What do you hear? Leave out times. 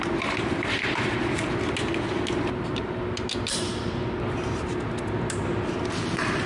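Hand work at the valve cover of a BMW 528i: scattered clicks and light metallic and plastic clatter as tools and engine parts are handled and fitted.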